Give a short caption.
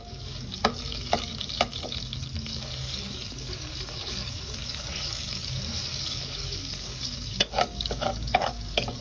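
Chopped garlic frying in oil in an aluminium wok, sizzling steadily, while a metal spatula stirs and scrapes it with frequent sharp clinks against the pan.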